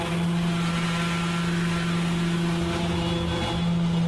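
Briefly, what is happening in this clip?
Mirka random orbital sander with an Abranet mesh disc running on a solid hickory slab.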